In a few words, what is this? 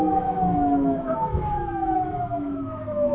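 train inverter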